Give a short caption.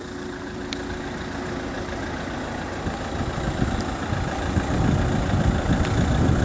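Car engine idling steadily, broken by about seven sharp knocks and thuds, some with a short drop in the engine sound after them.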